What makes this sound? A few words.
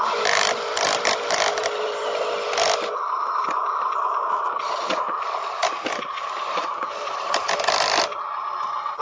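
RC truck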